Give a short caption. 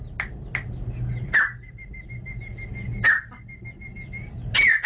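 Grey francolin (teetar) calling.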